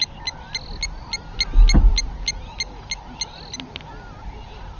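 A bird calling in a fast, even run of short, sharp notes, about four a second, which stops a little over halfway through, with fainter twittering of other birds beneath it. A dull low thump comes about two seconds in.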